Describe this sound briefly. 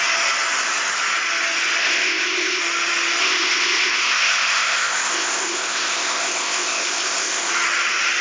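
Electric plunge router running and cutting along a plywood edge: a loud, steady high whine and rush of cutting.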